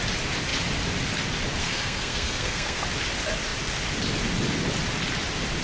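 Steady hiss of noise with a low rumble underneath and scattered faint ticks; one sharper tick comes near the end.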